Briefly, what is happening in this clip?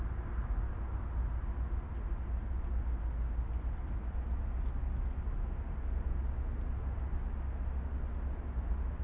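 A steady low rumble with an even hiss above it. Faint, scattered ticks sound now and then over the top.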